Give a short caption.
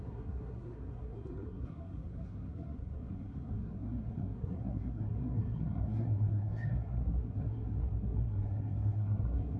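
Tram running along its track, heard from inside the car: a steady low rumble.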